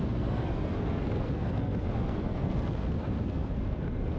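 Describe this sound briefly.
Steady wind rush on the microphone of a Yamaha MT-07 motorcycle cruising at an even speed, with the bike's engine and tyre noise underneath.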